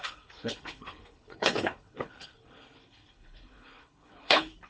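Socket wrench on a long extension bar clinking and knocking against the metal of a Lambretta engine as a bolt is turned in: a handful of separate clicks and clanks, the loudest about two seconds in and again near the end.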